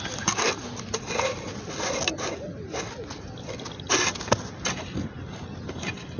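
Irregular clicks, rustles and scrapes of a phone being handled, with a nylon jacket sleeve rubbing over the microphone.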